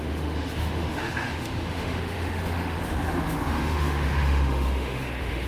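Engine running with a steady low drone over outdoor background noise, growing louder about four seconds in and easing off near the end.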